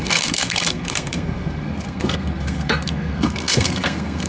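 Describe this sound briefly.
Clear plastic bags crinkling while small hard plastic figure pieces are unwrapped and handled, with sharp clicks and taps as the pieces are set down and fitted together.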